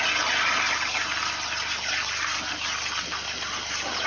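Plasma torch on a CNC gantry cutting steel sheet: a steady hiss from the cutting arc and its air jet, dipping slightly midway and rising again near the end.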